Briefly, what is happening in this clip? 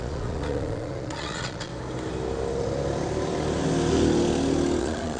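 Motorcycle engine noise: a steady low engine hum.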